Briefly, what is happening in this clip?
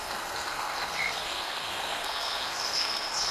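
Songbirds chirping and trilling in short phrases throughout, over a faint steady background hiss.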